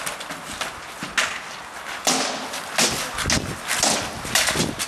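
Rattan swords striking shields and armour in SCA heavy fighting: a rapid, irregular series of sharp blows, the loudest a little over two seconds in, with several close together near the end.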